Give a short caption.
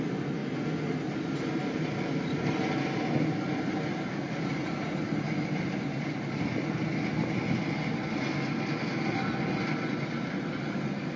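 Tugboat's diesel engine running steadily as it pushes a barge past, a continuous low drone.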